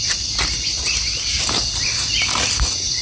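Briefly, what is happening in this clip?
Steady high drone of forest insects, with a few faint clicks and rustles of dry leaves as hands work in the leaf litter.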